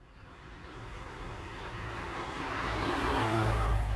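Road traffic: a vehicle's engine and tyres grow steadily louder over a few seconds as it approaches, then begin to fade near the end.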